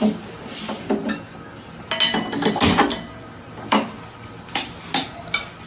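Gas stove burner being lit: a handheld spark lighter and the burner knob clicking several times at irregular intervals, with one louder knock a little under three seconds in.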